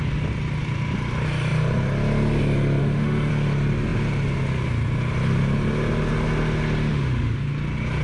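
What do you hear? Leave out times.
ATV engine running steadily while riding along a trail, its pitch rising and falling with the throttle several times.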